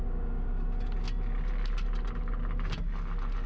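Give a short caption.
A heavy land-clearing machine's diesel engine runs steadily under load.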